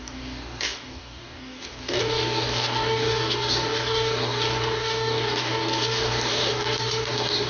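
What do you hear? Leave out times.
Hobart N50 stand mixer running with a steady hum as its beater works stiff cookie dough.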